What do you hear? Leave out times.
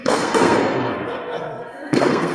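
Frontón ball struck by gloved hands and hitting the walls and floor of a three-wall court during a rally.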